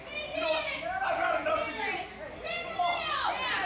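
Children in the audience shouting and yelling excitedly, several high voices overlapping, loudest in the second half.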